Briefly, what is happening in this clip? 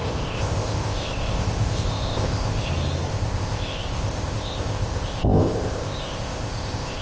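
Woodland ambience.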